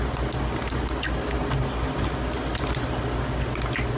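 A person chewing a soft, chewy chocolate chip protein cookie: scattered small mouth clicks over a faint low hum.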